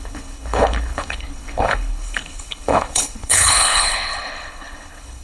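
A man swallowing a shot of soju: a few short mouth and swallowing noises, then a sharp smack about three seconds in and a long breathy exhale after the drink.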